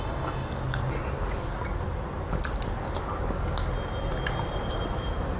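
Close-up chewing of a soft mouthful of dal and rice, with a few sharp wet clicks.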